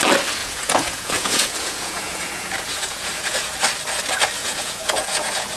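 Paper towel rustling as hands work it into a metal radio chassis to grab a loose capacitor. A sharp handling knock comes just after the start, a softer one about half a second in, then faint scattered rustles and ticks.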